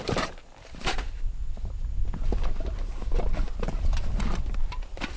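A string of irregular knocks and taps over low wind rumble on the microphone.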